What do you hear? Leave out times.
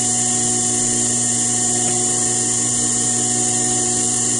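A steady low electrical hum with a faint high hiss, unchanging throughout.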